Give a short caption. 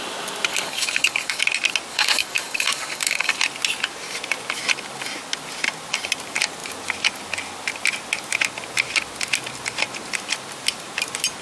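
Small screwdriver unscrewing the long central screw from a plastic Square-2 puzzle core: a long run of light clicks and scrapes of metal on plastic.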